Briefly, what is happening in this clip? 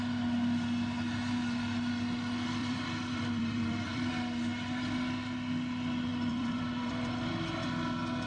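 Claas Jaguar 850 self-propelled forage harvester at work, chopping grass from the swath and blowing it into a trailer: a loud steady machine hum with several held tones.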